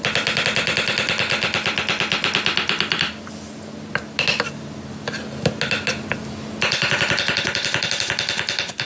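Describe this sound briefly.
Kitchen knife chopping vegetables such as red cabbage on a wooden cutting board: faint, quick runs of knocks with short pauses between them.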